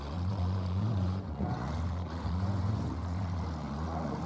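Several demolition derby cars' engines running in a low rumble, revving up and down as the cars push against each other.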